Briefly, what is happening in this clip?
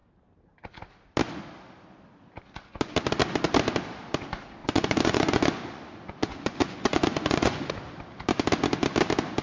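Aerial fireworks display.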